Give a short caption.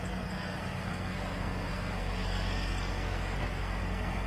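John Deere four-wheel-drive tractor's diesel engine running steadily under load as it pulls away with a freshly loaded manure tanker, with wind on the microphone.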